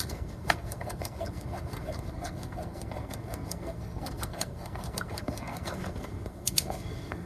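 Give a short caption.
Scattered small plastic clicks and handling noises as fiber-optic connectors and a plastic connector-cleaning cassette are handled, over a steady low hum.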